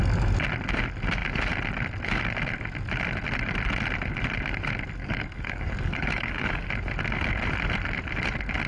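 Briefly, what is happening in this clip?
Wind rushing over a camera carried on an open vehicle in motion, with road noise.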